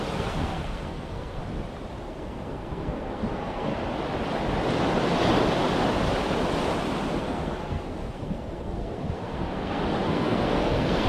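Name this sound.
ocean waves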